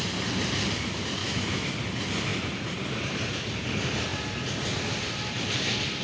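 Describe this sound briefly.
Passenger train crossing a steel truss bridge: a steady low rumble.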